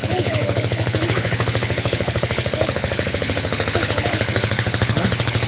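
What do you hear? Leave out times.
A small engine running steadily with a fast, even beat.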